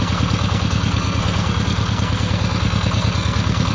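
The small engine of a bored-pile drilling rig running steadily, with a fast, even pulsing beat.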